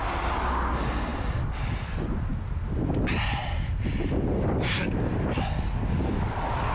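Wind buffeting the microphone of a bicycle-mounted camera while riding, a steady rumble with a few short hissing swells.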